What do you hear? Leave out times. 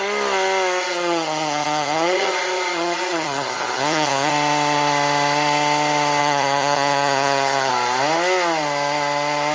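Gas chainsaw running at full throttle, ripping lengthwise along a freshly cut, wet tamarack log.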